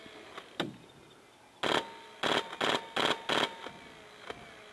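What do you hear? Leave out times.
Airsoft rifle firing short bursts of automatic fire, about ten bursts.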